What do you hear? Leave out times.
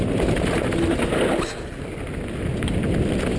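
Giant Glory downhill mountain bike ridden fast down a rocky dirt trail: a steady rough rumble and rattle of tyres over dirt and stones, heard through a helmet-mounted GoPro.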